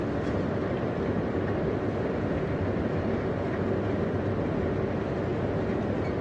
Soundscapes > Urban
Unloading dock, hudge unloading crane, conveyor belt. General ambiance.